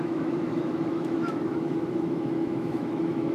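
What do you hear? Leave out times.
Steady drone of a Boeing 737's turbofan engines at climb power, heard inside the passenger cabin, with a strong, even low hum running under the noise.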